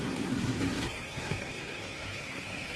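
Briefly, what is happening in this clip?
Model trains running on a layout: metal wheels rattling along the track, swelling several times as trains pass close by, among them a Fleischmann BR 64 tank locomotive.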